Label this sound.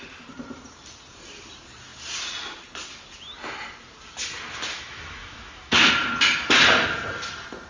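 barbell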